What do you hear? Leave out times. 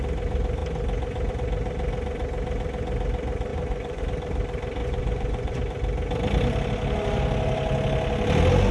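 John Deere compact tractor's diesel engine running at low speed while it backs a utility trailer on a 3-point trailer mover.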